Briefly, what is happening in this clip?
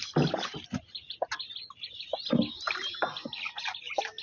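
Water splashing and dripping as a wet monofilament gill net is pulled hand over hand out of flood water over the side of a wooden boat.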